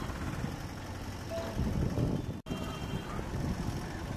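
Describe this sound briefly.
Steady rumble of a Boeing 777-300ER's GE90 jet engines as the airliner begins its takeoff roll, heard from a distance.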